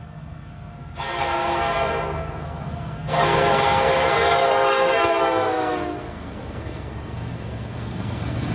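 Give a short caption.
Norfolk Southern freight locomotive's multi-chime horn sounding a long blast, a shorter one and another long one for a grade crossing.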